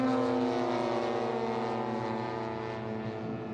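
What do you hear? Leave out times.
A pair of large-scale radio-controlled warbird models flying past, their engines and propellers droning with a pitch that drifts slowly up and down.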